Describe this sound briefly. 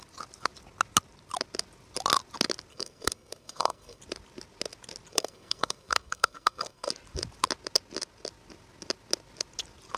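Crisp, close-miked crunching and chewing of hard, dry edible clay pieces, such as multani mitti (fuller's earth) cubes and grey clay chunks: many sharp bites and crunches in an uneven run.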